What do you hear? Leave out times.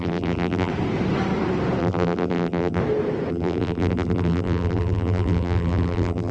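Container freight train's wagons rolling past at speed: a steady rumble and clatter of steel wheels on the rails.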